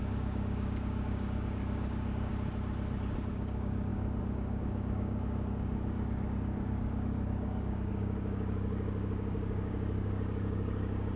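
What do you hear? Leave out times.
An engine running steadily at idle, an even low hum that holds its pitch.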